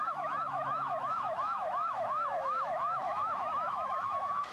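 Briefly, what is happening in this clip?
Police vehicle sirens.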